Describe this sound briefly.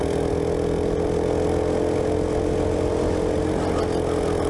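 Go-kart engine heard from onboard, running at high revs.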